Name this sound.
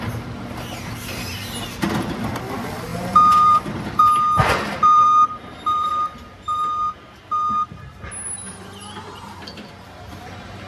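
forklift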